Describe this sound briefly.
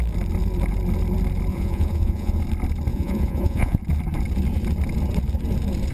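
A Babetta two-stroke moped's engine running while it is ridden, with heavy wind rumble on the handlebar-mounted microphone.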